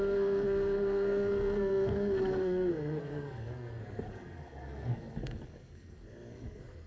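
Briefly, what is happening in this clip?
Two-stroke racing kart engine under full throttle, heard from on board.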